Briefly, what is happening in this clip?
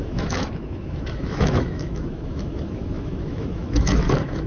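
Velomobile rolling over a rough, bumpy path surface: a steady rumble from the wheels and body, broken by sharp knocks and rattles as it hits bumps, about half a dozen louder ones.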